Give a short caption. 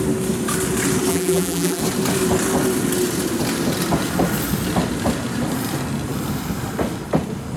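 Kintetsu electric commuter train pulling into the platform and slowing to a stop. Its wheels clack over the rail joints while its running rumble dies away.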